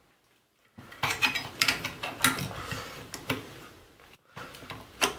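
Light clicks and taps of small plastic and metal parts being handled and fitted at a 3D printer's hotend carriage, in two bursts, the second shorter.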